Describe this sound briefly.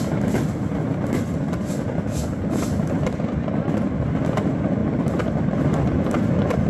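Many fireworks going off across a neighbourhood at once.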